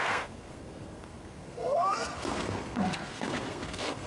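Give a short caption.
Tennis balls struck by rackets and bouncing on a grass court, a series of sharp pops.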